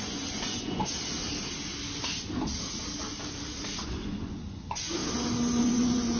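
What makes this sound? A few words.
spray gun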